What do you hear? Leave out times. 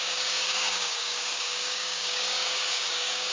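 Electric angle grinder with a disc running continuously against wood, shaping a carving.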